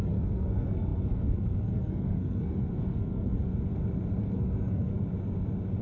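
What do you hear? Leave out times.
Diesel engine of a log truck's semi tractor running while driving, heard from outside the cab beside the exhaust stack with wind and road noise.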